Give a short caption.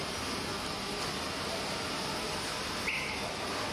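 Steady loud rumbling noise.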